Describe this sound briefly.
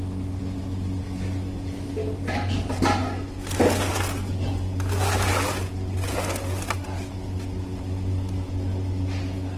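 A knife scoring through a slab of crumbly Mysore pak (a gram flour, ghee and sugar sweet) and scraping on the metal tray, with short gritty strokes, over a steady low machine hum.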